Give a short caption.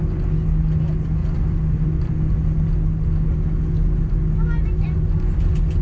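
Airbus A340-300 cabin noise while taxiing: a steady low drone from the four CFM56 engines at idle.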